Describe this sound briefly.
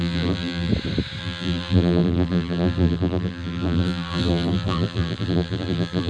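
Wind buffeting the microphone.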